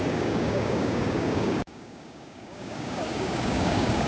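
Ocean surf on a beach, a steady rush of noise. It cuts off abruptly about two seconds in, then fades back up over the next two seconds.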